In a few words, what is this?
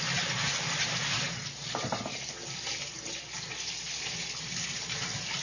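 water tap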